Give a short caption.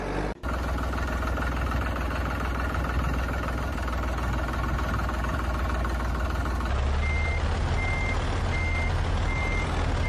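Heavy-vehicle engine sounds running and idling in several spliced sections that change abruptly from one to the next.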